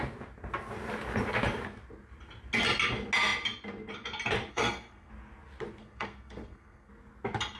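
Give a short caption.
Water spraying inside a Whirlpool dishwasher during its wash, heard from inside the tub: irregular bursts of hiss and splashing against the dishes and racks that come and go, with short quieter gaps between.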